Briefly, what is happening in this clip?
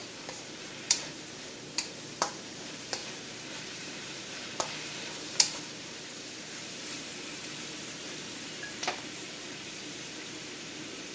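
Ground meat with mushrooms and onions sizzling steadily in a frying pan.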